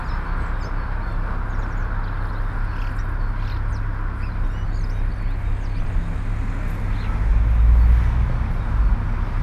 Blackbird and Siren, Altitude, Brussels - Blacbird and Siren, Altitude 100, Brussels
Blackbird and Siren, Altitude 100, Brussels. Merle et Sirène à l'Altitude 100.
Forest, Belgium, 27 January 2009